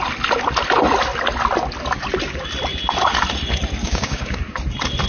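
A hooked fish splashing and thrashing in the water as it is hauled in on a rod, with several sharp splashes, the loudest about a second in.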